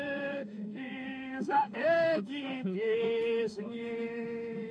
Obelių seniūnija, Lithuania - old russian man
old russian man
8 August